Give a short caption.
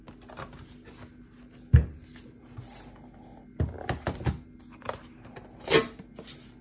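MacBook Air sounding three evenly spaced beeps.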